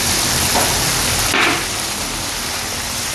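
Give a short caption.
Frog meat sizzling steadily in a hot steel wok with fish sauce in it.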